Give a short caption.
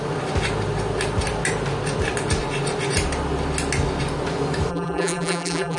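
Sandpaper scraping against the opened plastic body of a small handheld bag heat sealer: short, uneven scratching strokes with small clicks.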